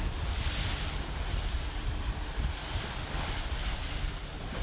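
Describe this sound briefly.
Boat running at speed over open sea: heavy wind buffeting on the microphone and water rushing past the hull, over a steady hum from twin 150 hp outboard motors.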